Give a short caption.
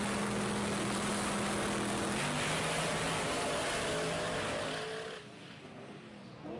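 Drag-racing engine of the Fireball Camaro idling roughly up close.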